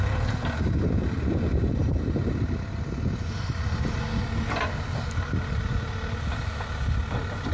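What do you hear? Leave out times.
JCB 3DX backhoe loader's diesel engine running under load as the rear backhoe bucket drags through loose soil, a steady low rumble.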